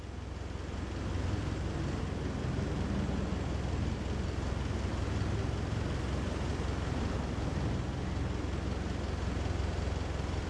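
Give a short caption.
A steady low rumble.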